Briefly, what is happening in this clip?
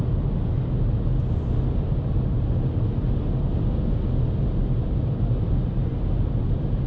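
Cabin noise of a 2019 Volkswagen Polo's 1.0-litre three-cylinder turbo petrol engine under way, with road noise: a steady low rumble heard from inside the car.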